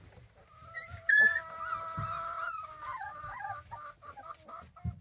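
Great Pyrenees puppies whining: one long, high whine starts about a second in, then breaks into a string of short whimpers.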